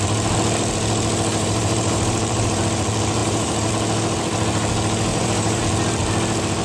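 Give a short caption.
Drag-racing car engine idling loudly and steadily.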